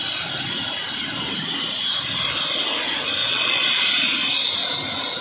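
Airbus Helicopters H135's turbine engines running with a steady high whine while its main rotor turns on the pad, the whine swelling gently.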